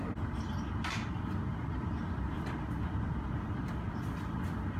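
Steady low rumble of airport apron noise, from aircraft and ground vehicles, with a sharp click just after the start and a short hissing swish about a second in.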